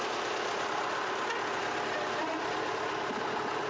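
Diesel engine of a small rail vehicle running steadily as the locomotive moves slowly along the track.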